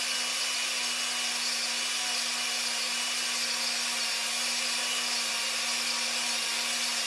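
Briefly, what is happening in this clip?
Small electric countertop posho mill running at high speed, grinding grain into flour with a loud, steady motor whine and grinding noise.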